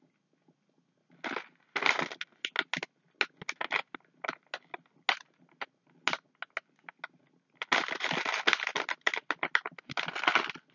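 A crinkly plastic M&M's candy bag being handled and scrunched. Sharp crackles start about a second in, a dense stretch of rustling follows about two-thirds of the way through, and a few last crackles come shortly before it stops.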